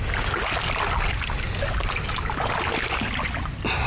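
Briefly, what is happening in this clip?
Footsteps wading through shallow water and soft mud among dense water spinach, with irregular splashing and leaves rustling.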